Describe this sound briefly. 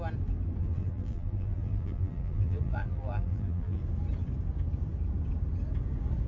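Steady low road and engine rumble inside a moving vehicle's cabin.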